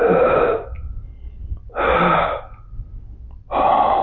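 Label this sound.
breathing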